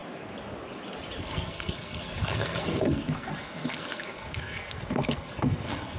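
Water splashing as a large hooked speckled trout thrashes at the surface beside the boat: one loud splash about three seconds in, then two more about half a second apart near the five-second mark.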